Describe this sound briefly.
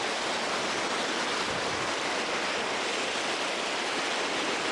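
Steady rush of breaking waves and choppy surf.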